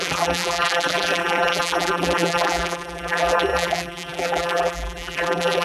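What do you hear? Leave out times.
Dense, irregular rustling and swishing of tall grass and brush as someone walks and pushes through it.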